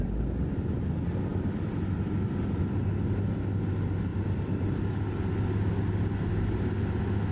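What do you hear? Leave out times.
Heavy diesel engine of a loaded dump truck running steadily as it drives and backs up, its low hum shifting slightly in pitch a few times.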